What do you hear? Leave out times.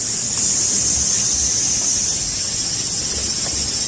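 A chorus of cicadas singing, a steady high shrill that shifts in pitch several times as singers join in and drop out.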